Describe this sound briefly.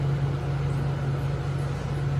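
Aquarium pump humming steadily, with a low, even drone over a soft hiss of moving water.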